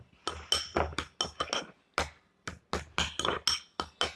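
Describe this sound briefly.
Metal spoon clinking against a small container as it stirs and scrapes a thick mashed-avocado mixture.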